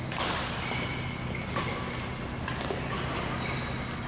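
Badminton rackets striking a shuttlecock in a rally: four sharp hits, irregularly spaced about a second apart, echoing in a large hall, with short shoe squeaks on the court floor between them.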